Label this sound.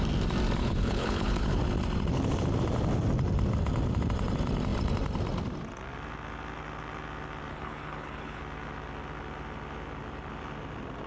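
paramotor engine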